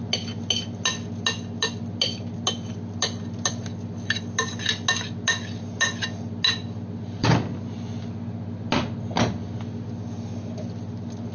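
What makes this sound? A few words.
spoon and bowl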